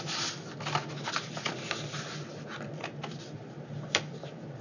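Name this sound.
paper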